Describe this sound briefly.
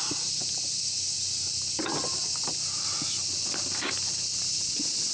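A loud, steady chorus of cicadas, heard as a high hiss that never lets up, with scattered light clicks and knocks of camp gear being handled.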